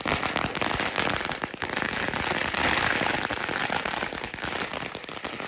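A long string of firecrackers on the ground going off as one rapid, continuous run of loud bangs, starting just after the beginning.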